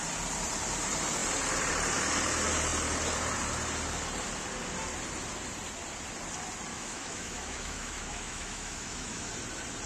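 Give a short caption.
Cars driving slowly past on a wet road.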